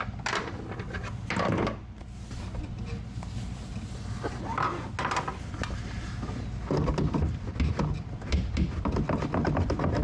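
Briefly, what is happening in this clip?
Ratchet clicking on the seat's 10 mm bolt.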